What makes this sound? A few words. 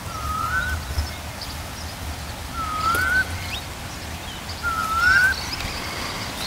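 bird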